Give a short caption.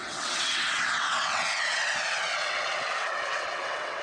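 Jet-powered radio-controlled F-18 Hornet model flying past.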